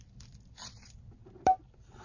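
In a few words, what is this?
slime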